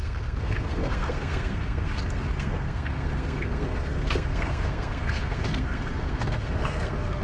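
Strong wind buffeting the microphone in a steady low rumble, with choppy water slapping and splashing in short scattered bursts.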